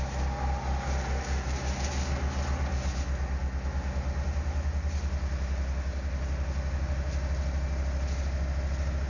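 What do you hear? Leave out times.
Engine and road noise heard inside the cab of a large vehicle cruising at highway speed: a steady low drone with a faint steady whine over it.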